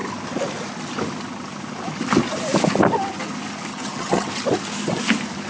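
Small boat under way on choppy water: wind buffeting the microphone and water splashing against the hull, over a steady low hum. The buffets come irregularly and are loudest about three seconds in.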